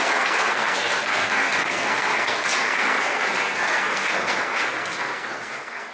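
Audience applauding, steady clapping that thins out and fades near the end.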